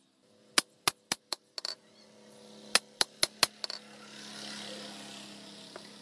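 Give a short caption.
Hand hammer striking a hot bearing-steel knife blade on a post anvil.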